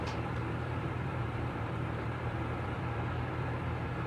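Steady low hum over a faint even hiss, the unchanging background noise of a small room, with one faint tick about a third of a second in.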